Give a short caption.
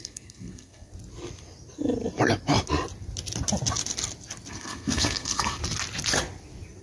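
A dog barking in short, loud bursts.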